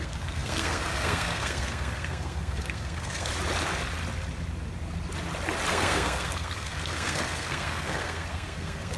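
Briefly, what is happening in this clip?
Small waves washing.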